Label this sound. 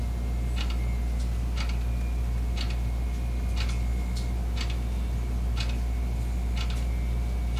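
clock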